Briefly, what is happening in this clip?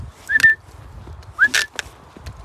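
Footsteps of a walker and a French bulldog on a wet tarmac path, a string of short sharp ticks. Short whistle-like notes sound a few times over them.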